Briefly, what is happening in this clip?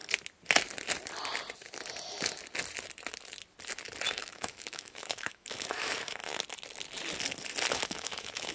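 Plastic wrapping of a sticker album pack crinkling and crackling in irregular bursts as it is handled and pulled at to get it open.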